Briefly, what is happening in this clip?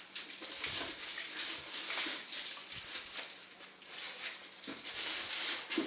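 Soft, irregular noises from a dog moving about, with no barks.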